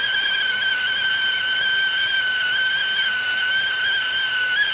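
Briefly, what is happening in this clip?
Whistling tea kettle sounding a steady, high whistle over a hiss of steam.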